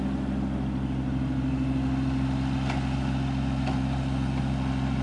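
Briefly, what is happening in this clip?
A 1994 Kubota KX41 compact excavator's three-cylinder diesel engine running steadily while the boom and arm are worked.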